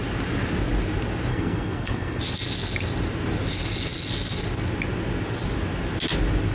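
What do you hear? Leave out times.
Diamond-painting work.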